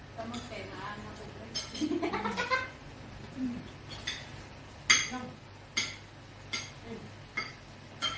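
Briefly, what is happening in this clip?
Cutlery and plates clinking at a dinner table as people serve and eat: scattered sharp clinks.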